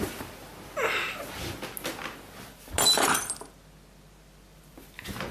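Bed covers rustling, then about three seconds in a single sharp crack with a glassy clink: a pair of eyeglasses being broken on purpose, faked damage to be passed off as glasses that went out of adjustment overnight.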